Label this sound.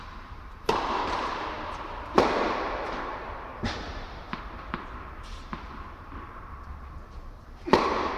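tennis ball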